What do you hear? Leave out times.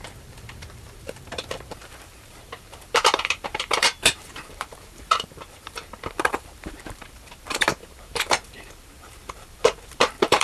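A new motorcycle tire being handled and worked onto its wheel rim by hand: irregular clicks, knocks and scrapes of rubber against the metal rim, with a few longer rubbing swishes.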